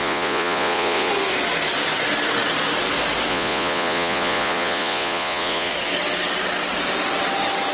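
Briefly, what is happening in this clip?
Two coupled Class 172 Turbostar diesel multiple units accelerating away, their underfloor diesel engines working hard and growing louder. The engine note rises and drops back a couple of times as the train gathers speed.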